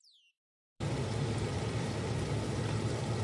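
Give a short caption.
A few faint high chirps.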